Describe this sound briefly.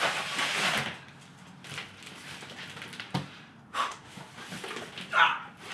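Large cardboard desk box being handled through a doorway.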